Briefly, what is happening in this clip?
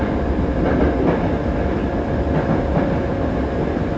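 Yokohama Blue Line 3000A subway train running at steady speed: a steady tone from the Mitsubishi GTO-VVVF traction equipment over the rumble of wheels on rail, with a few clacks from the track.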